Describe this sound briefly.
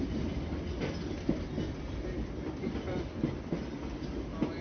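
Vintage J.G. Brill trolley car running along the track, heard from inside its operator's cab. A steady low rumble of the wheels and running gear, with irregular clacks and knocks as the wheels pass over rail joints.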